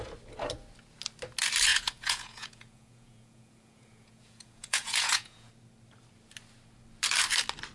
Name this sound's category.
Sound effects > Objects / House appliances